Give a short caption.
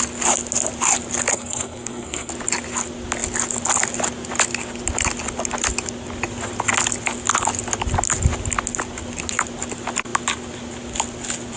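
Close-miked eating of large character macarons: crisp shells crunching under the teeth in many sharp crackles, with chewing.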